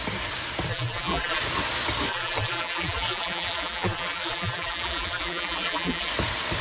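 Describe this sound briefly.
Mushrooms and green onion stems sizzling in a hot stir-fry pan, with a steady hiss. Short, scattered clicks of the utensil against the pan as the food is stirred.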